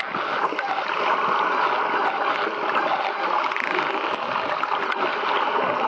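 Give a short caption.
Water gurgling and splashing around a camera held just under the sea surface, with scattered sharp clicks.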